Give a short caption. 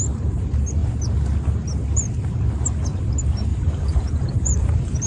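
Kayak under way on calm water with a steady low hum from its drive, and many short, high chirps scattered throughout.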